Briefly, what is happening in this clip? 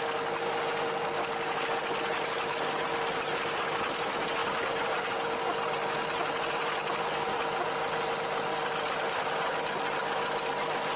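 Tractor engine running steadily under load, driving a rear-mounted Kobashi Gaia XRS751 levee plastering machine as it works along a paddy levee. The result is a loud, even mechanical drone with a constant hum running through it.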